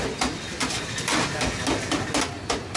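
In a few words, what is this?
knife chopping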